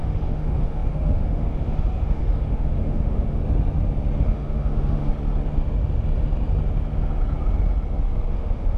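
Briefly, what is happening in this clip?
Yamaha Tracer 9 GT's 890 cc three-cylinder engine running at steady cruising revs, with a low wind rumble.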